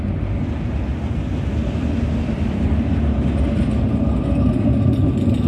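V3A-93 articulated tram pulling into the stop alongside and slowing, its wheels and running gear rumbling on the rails and growing louder as it draws level, with street traffic running behind.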